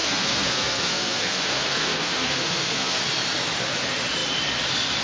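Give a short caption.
Steady rushing hiss of constant background noise, even throughout.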